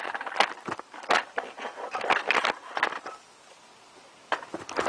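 Camera and clothing scraping, rubbing and knocking against granite as a man squeezes through a narrow rock crevice: irregular scuffs and bumps, a quieter spell about three and a half seconds in, then a dense burst of rubbing near the end.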